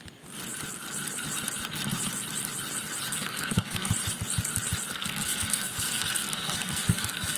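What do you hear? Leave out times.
Large carp spinning reel being wound in against a hooked fish: the gears whir with a fast, regular clicking.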